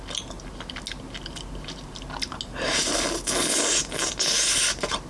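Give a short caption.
Close-miked biting and chewing of a chocolate-coated ice-cream bar.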